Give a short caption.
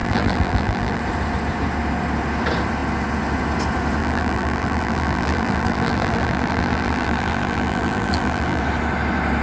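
Tata Hitachi 200 excavator's diesel engine running steadily under the machine's own power as it drives off a flatbed trailer.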